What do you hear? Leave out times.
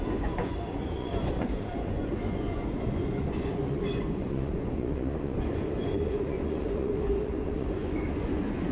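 Passenger train wheels rolling on the rails, heard from the open rear platform of the last car: a loud, steady rumble. Faint wheel squeal comes and goes on the curving track.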